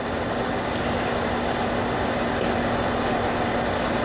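Steady mechanical hum with a low tone, like a kitchen fan or appliance running, with one light click about two and a half seconds in as the serving spoon touches the pot.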